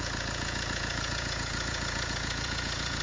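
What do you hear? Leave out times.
Fiat 1.3 Multijet four-cylinder turbodiesel idling with a steady timing-chain noise.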